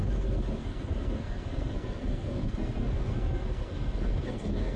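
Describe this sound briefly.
Inside a moving car's cabin: a steady low rumble of engine and road noise, with a few faint clicks.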